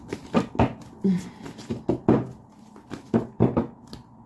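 Tarot cards being handled on a table: a scatter of about ten short, sharp taps and clicks, the loudest a little past two seconds in.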